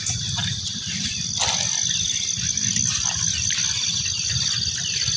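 Steady, high-pitched insect chorus over a constant low rumble, with a few short chirps and a brief knock about one and a half seconds in.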